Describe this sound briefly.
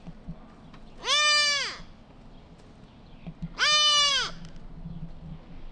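Newborn whitetail fawn bleating for its mother.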